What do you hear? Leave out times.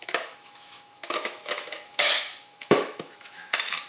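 Hard plastic knocks, scrapes and clicks, irregular and some fairly loud, as a Hart 20-volt battery pack is handled and fitted into the battery slot of a Hart cordless pressure cleaner.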